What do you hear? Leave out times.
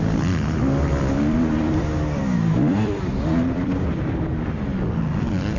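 Motocross bike engine running hard, its pitch climbing and dropping again and again as the throttle is opened and closed.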